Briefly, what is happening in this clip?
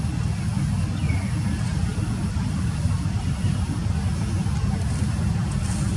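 A steady low rumble with a faint hiss over it and no clear animal call.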